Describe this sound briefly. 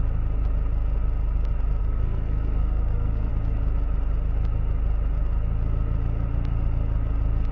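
Steady low rumble of a car driving on the road.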